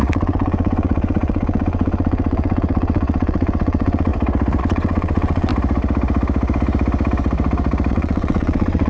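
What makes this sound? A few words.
dirt bike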